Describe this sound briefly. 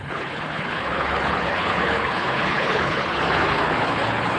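A motor vehicle running with a low engine hum.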